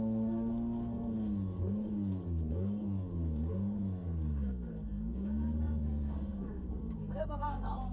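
Drift car's engine heard from inside the cabin, revving up and down in quick blips about once a second, then settling to a steady idle as the car rolls to a stop. A short voice comes in near the end, and there is a single sharp click just before the end.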